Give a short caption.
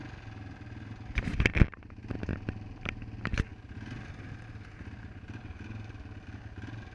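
1993 Yamaha XT350 dirt bike's single-cylinder four-stroke engine running as it is ridden.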